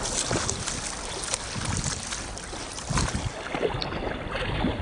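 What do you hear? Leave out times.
Wind rumbling on the microphone over sea water rushing and splashing along a surfski's hull.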